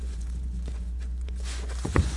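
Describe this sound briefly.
Clear plastic shrink wrap being torn and peeled off a sealed trading-card box, a run of crinkling crackles.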